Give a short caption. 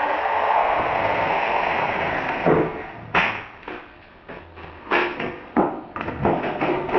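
Demolition with a flat pry bar against wood framing and trim: a string of sharp knocks and cracks.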